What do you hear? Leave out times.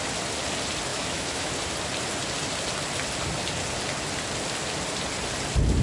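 Heavy rain falling steadily.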